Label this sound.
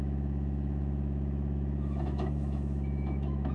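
skid steer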